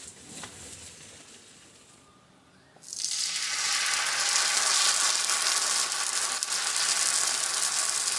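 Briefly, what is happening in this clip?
Batter poured onto a hot iron griddle, sizzling loudly.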